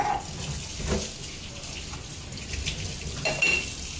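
Water running with dishes and vessels being handled at a kitchen sink, a few clinks, the loudest a ringing clink about three and a half seconds in.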